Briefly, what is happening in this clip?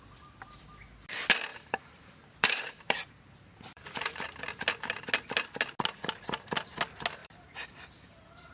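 Kitchen knife striking a wooden chopping board.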